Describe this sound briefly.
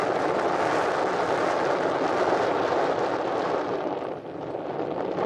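Steady wind noise buffeting the microphone.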